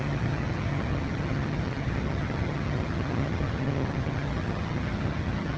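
Niagara's Horseshoe Falls: a steady, unbroken rush of water pouring over the brink.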